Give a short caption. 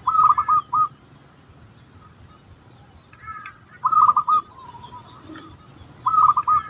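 Zebra dove cooing.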